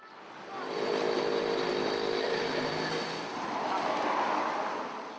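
A motor vehicle passes close by. Its engine and road noise swell up over the first two seconds, dip briefly, rise again and fade away near the end.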